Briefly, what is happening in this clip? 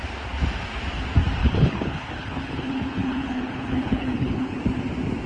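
EP07 electric locomotive and its passenger coaches rolling past on the rails. The rumble builds as the train comes near.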